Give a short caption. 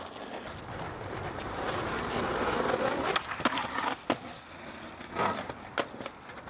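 Skateboard wheels rolling over rough pavement and concrete, with several sharp clacks of the board striking the ground.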